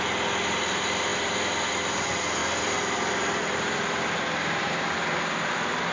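Kubota MU5501 tractor's four-cylinder diesel engine running steadily at idle, heard close up: a smooth, even drone with no change in speed.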